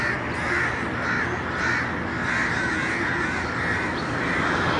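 Crows cawing over and over, about one to two caws a second, over a low steady rumble.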